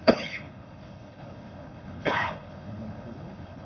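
A person coughing twice: a sharp, loud cough about a third of a second in, then a second, weaker one a couple of seconds later.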